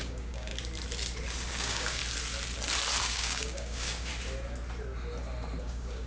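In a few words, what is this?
card pack wrapper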